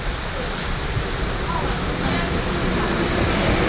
Towards railway platforms, Sony PCM D50 + Soundman OKM II
新北市 (New Taipei City), 中華民國, 20 June 2012